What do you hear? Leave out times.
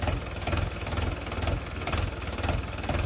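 Mahindra 475 DI tractor's four-cylinder diesel engine running steadily at idle with an even diesel knock, driving the rear-mounted log loader.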